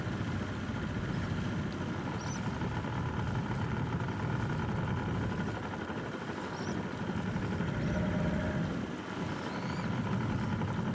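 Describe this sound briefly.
A motorboat engine running steadily, its level swelling and dipping a little.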